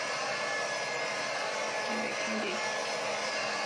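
Electric hand mixer running steadily with a constant whine, its beaters churning chilled water through cream in an aluminium pot as the butter separates into grains.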